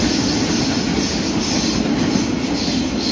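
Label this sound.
subway train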